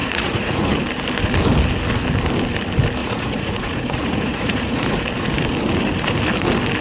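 Bicycle tyres rolling over a gravel path: a steady crunching hiss with scattered small ticks of grit.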